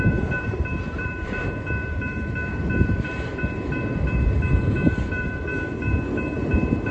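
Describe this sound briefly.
Freight train of autorack cars rolling through a grade crossing: a continuous rumble and clatter of wheels on rail that swells and dips as the cars pass. Over it, the crossing's warning bell rings steadily.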